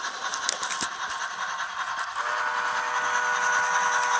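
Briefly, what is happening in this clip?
HO scale model locomotive's DCC sound decoder playing its running sounds through the small onboard speaker, over the rattle of the wheels on the track.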